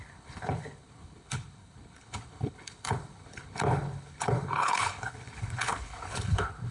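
Crunchy yellow slime pressed and poked by fingers in a plastic tub, giving irregular sharp crunching clicks, about eight or nine of them, the loudest about halfway through.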